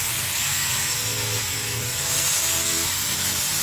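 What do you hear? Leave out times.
Hot boiled milk poured into a hot pan of ghee-fried vermicelli, sizzling with a loud, even hiss that starts suddenly and dies down gradually.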